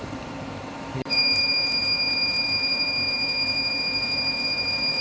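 Skin-ablation device's activation tone: a steady high beep that switches on about a second in and holds, sounding while the handpiece's fine tip is applied to a small seborrheic keratosis to burn it off.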